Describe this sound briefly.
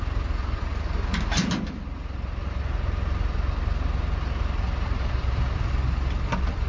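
Mobile fuel delivery truck running steadily while its pump dispenses petrol into a car: a constant low hum with a faint steady whine.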